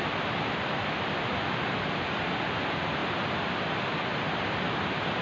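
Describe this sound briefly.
Steady, even rush of fast-flowing muddy river water.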